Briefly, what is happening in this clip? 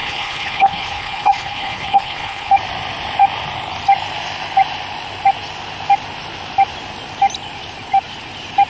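Wildlife radio-tracking receiver picking up a radio-collared wolf's transmitter.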